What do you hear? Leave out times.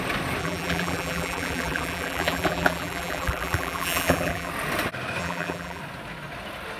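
Heil Python automated side-loader garbage truck on a Peterbilt 320 chassis, its engine and hydraulics running steadily while the arm sets a cart back on the curb and retracts, with several sharp knocks.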